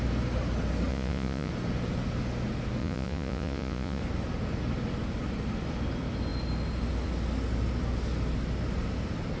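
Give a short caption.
Busy city street ambience: the steady low rumble of motor traffic, with engine hum rising and falling as vehicles idle and move, under a general street noise.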